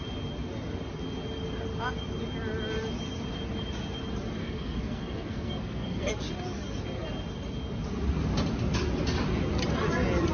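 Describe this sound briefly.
Busy buffet-restaurant din: a steady wash of room noise and indistinct background voices.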